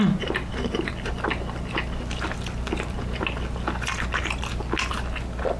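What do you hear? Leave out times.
Close-miked biting and chewing of a sauced fried chicken drumstick: a run of small crunches and wet mouth clicks.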